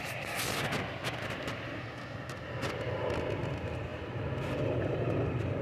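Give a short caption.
Steady outdoor engine rumble, slowly growing louder.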